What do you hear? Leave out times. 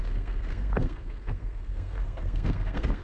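Mountain bike riding over a rocky, stony singletrack: tyres crunching on loose stones and the bike rattling, with many irregular clicks and knocks, over a steady low rumble of wind on the microphone.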